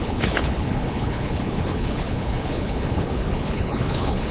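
Steady background noise hiss, with a couple of faint brief rustles about half a second in and near the end.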